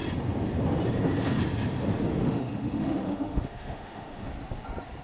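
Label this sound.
train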